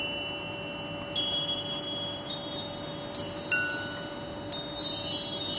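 Chimes ringing: scattered high metallic notes struck one after another, sparse at first and growing denser from about three seconds in, over a faint steady low tone.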